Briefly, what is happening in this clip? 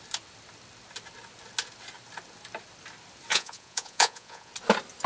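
Small metal hardware clicking and clattering against a polypropylene shield as a leather strap with a metal buckle is fitted by hand and with a screwdriver: scattered irregular clicks and knocks.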